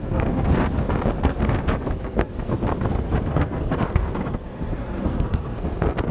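Wind buffeting the microphone on a boat running across open water, with the hull slapping irregularly through the chop. The sound breaks off abruptly for a moment near the end.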